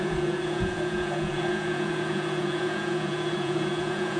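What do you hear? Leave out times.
KitchenAid Artisan stand mixer running steadily, its whisk beating marshmallow filling in the steel bowl: an even motor hum at one steady pitch.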